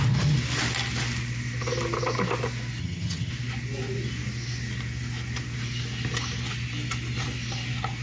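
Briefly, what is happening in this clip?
Plastic handling noises as a vacuum cleaner's dust cup and filter are emptied over a plastic bag.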